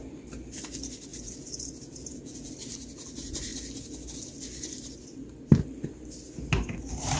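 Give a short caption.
Hands squishing and tossing seasoned raw chicken pieces and vegetables in a stainless steel bowl.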